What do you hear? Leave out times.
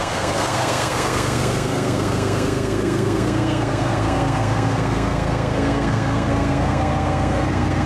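Off-road side-by-side utility vehicle's engine running as it drives along a rutted dirt trail, its pitch shifting with the throttle.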